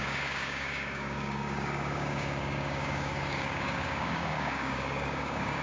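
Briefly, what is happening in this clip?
Diesel engine of a Lamtrac LTR6125 tracked forestry mulcher running steadily at working speed, with its Denis Cimaf 180D mulcher head driven through brush.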